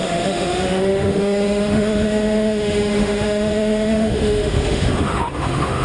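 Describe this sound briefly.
Rotax two-stroke kart engine at racing speed, heard on board.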